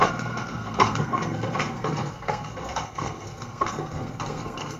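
Spoons clinking and scraping against the sides of two glasses of water as soap is stirred in: irregular light ticks over a low steady hum.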